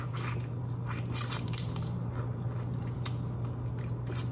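Crisp crackles and clicks of broiled head-on shrimp shells being peeled and eaten, with two sharper snaps about one and a half seconds in and near the end, over a steady low hum.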